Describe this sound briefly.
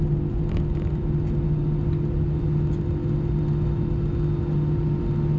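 Cabin noise of an Airbus A319 taxiing after landing: a steady low rumble with a constant hum from the idling jet engines.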